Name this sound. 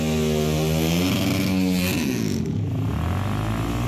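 dirt bike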